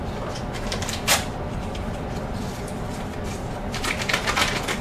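Paper packets of powdered pectin being torn open and handled: faint paper rustling, with one short sharper rustle about a second in and a cluster of crinkles near the end.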